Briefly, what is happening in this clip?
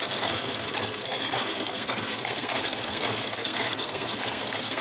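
Hand-cranked 3D-printed plastic fish automaton running, its printed gears and cams meshing in a rapid, rough plastic clatter caused by the small layer steps left from the 3D printing.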